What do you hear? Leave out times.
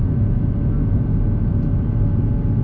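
Steady in-flight cabin roar of an Airbus A350-900, from a window seat over the wing: engine and airflow noise from its Rolls-Royce Trent XWB turbofans, heaviest in the low end, with a few faint steady hum tones running through it.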